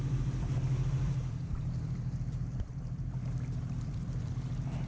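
A motor boat's engine running at a steady low drone as the boat moves through the marina. One short knock comes near the middle.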